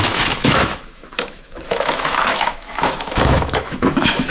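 Old papers rustling and crinkling as they are handled and leafed through, in irregular bursts, with louder ones just under a second in and a little past the middle.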